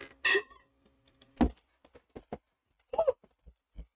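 A quick sip through a plastic straw from a fountain-drink cup, then a single sharp knock about one and a half seconds in, a few faint clicks, and a short vocal sound a little past three seconds.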